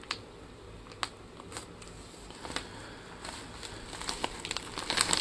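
Clear plastic bag of crumbly dehydrated dog food crinkling as it is handled and squeezed: a few separate crackles at first, then denser crinkling that grows busier near the end.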